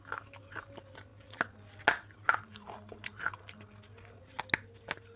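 Person biting and chewing pieces of baked clay pot close to the microphone: a string of irregular, sharp, dry crunches, the loudest near the end.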